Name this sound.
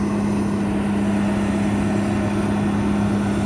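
diesel engine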